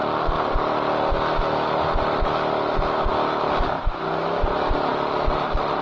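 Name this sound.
kart engine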